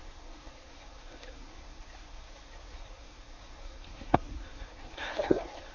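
Muffled underwater sound from a camera held under water: a steady low wash of water, with one sharp click a little past halfway and a short noisy burst about a second later.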